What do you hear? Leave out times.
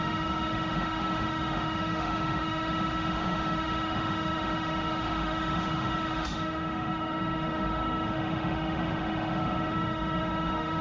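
Monarch 10EE lathe running.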